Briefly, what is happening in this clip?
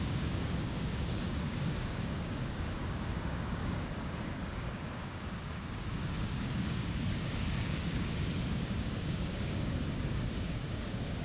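Sea surf breaking and washing on a sand-and-pebble beach, a steady rushing that swells and eases with the waves, with wind rumbling on the microphone.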